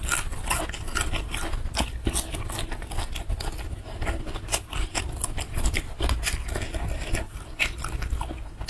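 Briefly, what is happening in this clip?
Close-miked chewing and mouth smacks of a person eating nasi padang (rice with grilled fish) by hand: a dense, irregular run of sharp clicks.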